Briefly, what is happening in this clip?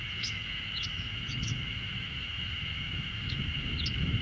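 Chestnut-eared bunting singing.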